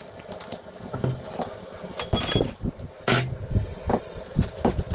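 Metal hand tools and fork parts being handled and set down: a loud ringing metallic clink about two seconds in, a sharp knock a second later, and lighter clicks and taps in between.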